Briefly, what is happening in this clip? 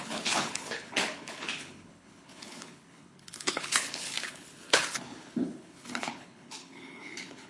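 Hands handling and opening a cardboard box of Christmas ornaments on a stone countertop.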